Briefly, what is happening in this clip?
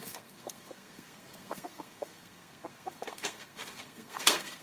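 Two fighting roosters, a Đông Tảo and a native Vietnamese gamecock: scattered wing flaps and sharp knocks as they strike at each other, a few of them loud.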